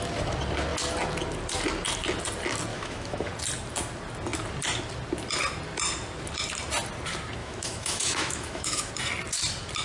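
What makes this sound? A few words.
chopsticks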